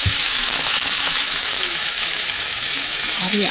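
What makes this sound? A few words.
frying food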